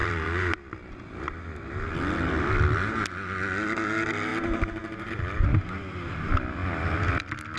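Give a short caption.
Motocross bike's engine heard close up from a camera on the bike, revving hard and rising and falling in pitch as it is ridden round the track. The throttle is chopped suddenly a few times, with short dips in level.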